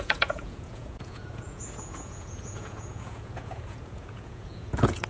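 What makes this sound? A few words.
water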